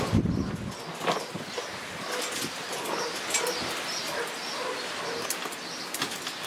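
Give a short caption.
Wind on the microphone with birds chirping over it in quick repeated notes.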